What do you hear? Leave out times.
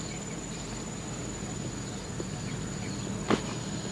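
Insects droning steadily in a thin high tone over a low steady hum.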